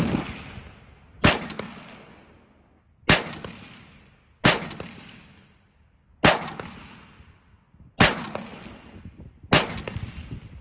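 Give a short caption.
Slow, steady semi-automatic fire from a 5.56 mm M16A4-pattern rifle, the Windham Weaponry 20-inch government model.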